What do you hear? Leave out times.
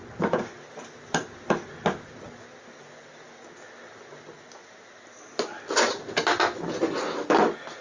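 Scattered clicks and taps of a steel punch and small metal parts against the plastic receiver halves of a Crosman 760 air rifle and the table top, as the trigger and safety parts are worked loose.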